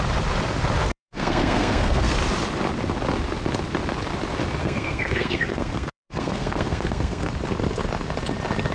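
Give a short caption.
Steady rain pattering on a camping tarp, with a few sharp cracks from split logs burning in a wood fire.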